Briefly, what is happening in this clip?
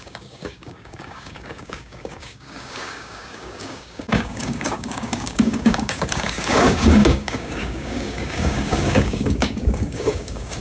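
Cardboard shipping box being opened by hand: flaps scraping and rubbing, with crinkling and light taps.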